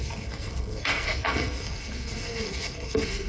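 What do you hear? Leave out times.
Scattered clicks and knocks of a CO2 pistol's metal magazine, canister and small tools being handled and set down on a wooden table.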